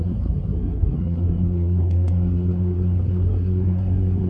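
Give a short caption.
Mazda RX-8's twin-rotor rotary engine and road noise droning steadily inside the cabin while driving.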